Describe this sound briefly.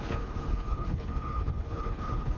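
Budd R32 subway cars rolling slowly along street track under tow: a steady low rumble of wheels on rail, with wind buffeting the microphone.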